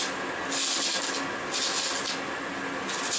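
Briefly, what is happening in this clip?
Strokes of an early-1900s A.J. Jordan straight razor scraping through lathered beard stubble on the neck.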